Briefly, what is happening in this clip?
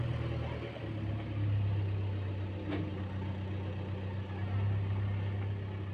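Diesel engine of a JCB 3DX backhoe loader running steadily, its level rising and falling as the machine works.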